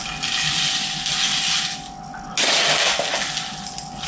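Granular bonsai soil being handled with a plastic scoop: a soft gritty rustle as it is scooped from an enamel bowl, then a sudden louder rush of grains poured into a bonsai pot about two and a half seconds in, trailing off.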